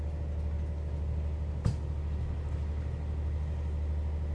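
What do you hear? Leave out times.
A train running along the track, heard from the cab: a steady low rumble of the moving train.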